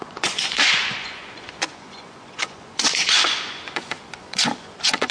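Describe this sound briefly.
Suppressed Browning .22 rimfire bolt-action rifle fired repeatedly: sharp cracks, some with a short echo, with metallic clicks of the bolt being cycled in between.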